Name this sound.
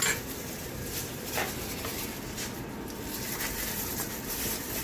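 dish handling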